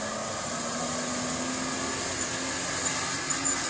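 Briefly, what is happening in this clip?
4x4 SUV engines revving and easing off as the vehicles drive through flowing floodwater, over a steady rushing noise.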